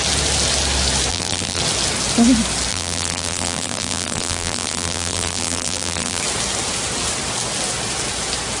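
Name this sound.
rain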